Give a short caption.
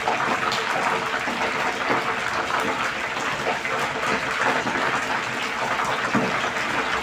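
Flour-dredged talakitok (trevally) pieces deep-frying in a wok of hot oil: a steady sizzle with scattered pops and crackles.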